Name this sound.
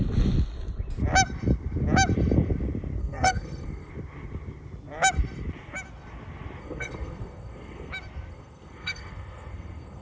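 waterfowl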